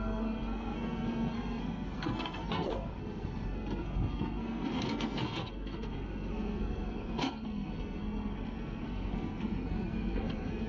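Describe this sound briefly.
Hyundai 140 hydraulic excavator's diesel engine running steadily while it digs.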